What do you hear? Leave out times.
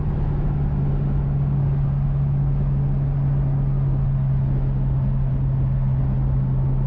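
Cab-interior sound of a 1949 Chevy 3100 pickup under way: its first-generation small-block V8 holds a steady low drone over road noise.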